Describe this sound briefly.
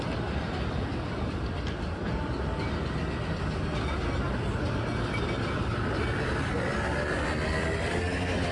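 Busy city street ambience: a steady low rumble of traffic and crowd.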